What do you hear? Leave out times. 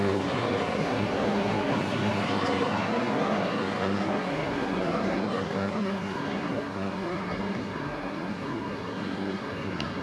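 Heavy-lift deck cargo ship passing close by.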